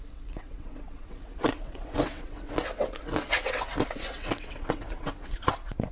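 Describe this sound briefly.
Dense reshaped ice coated in milk powder crunching between the teeth in repeated bites. A metal spoon clinks and scrapes against the stainless steel bowl in between.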